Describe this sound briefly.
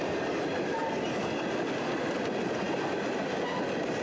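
Freight train of tank cars and covered hopper cars rolling steadily past, with loud, constant steel-wheel noise on the rails.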